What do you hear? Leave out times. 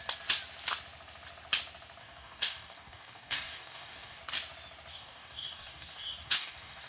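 Grass and weeds being slashed by hand with a blade.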